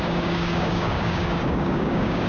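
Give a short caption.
Small motorcycle engine held flat out at a steady high pitch at top speed, with heavy wind rush.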